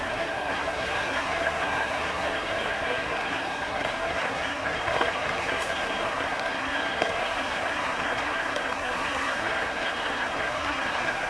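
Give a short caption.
Idling diesel locomotive together with a fuel tanker truck's diesel engine running as the truck creeps up beside it to refuel it: a steady engine hum with a faint constant whine.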